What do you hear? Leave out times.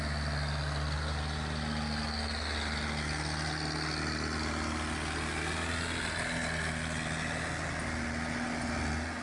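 Small boat's engine running hard at close range as it pushes up against the current through the sluice gate.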